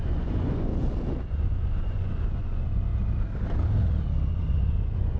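Harley-Davidson V-twin engine with an aftermarket exhaust, running steadily as the motorcycle is ridden, a deep continuous rumble with a brief rush of noise about half a second in.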